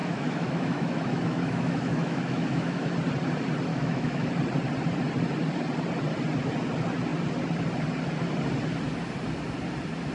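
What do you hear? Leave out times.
Steady low rumble of distant city traffic, even and unbroken.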